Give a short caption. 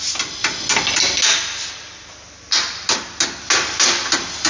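Bursts of quick, sharp metal taps from hand-tool work on the base of a Rieter G38 ring spinning frame while it is being levelled, several strikes to a burst, with pauses between bursts.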